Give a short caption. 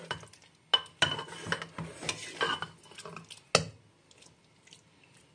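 A plastic spoon stirring sliced carrots in a thick spiced sauce inside a pressure cooker, with wet scraping and irregular clicks and knocks of the spoon against the pot.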